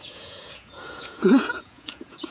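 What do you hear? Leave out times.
Short wordless grunts from people eating very spicy instant noodles by hand, about five over the stretch, each brief and several falling in pitch, with faint mouth and eating sounds between them.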